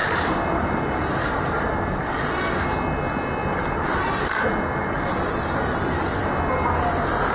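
Electric drive motor and gearbox of an HBX 2098B 1/24-scale mini RC rock crawler whirring in short bursts as the throttle is worked, each burst a high whine that rises and falls in pitch.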